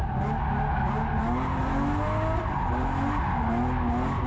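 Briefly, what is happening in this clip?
Drift car sliding with its tyres screeching while the engine revs rise and fall, heard from inside the cabin.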